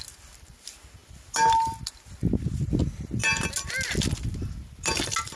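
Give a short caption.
Sledgehammer striking a large limestone boulder to break it up.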